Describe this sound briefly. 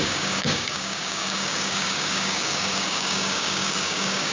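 Chopped onions sizzling steadily in hot oil in a frying pan.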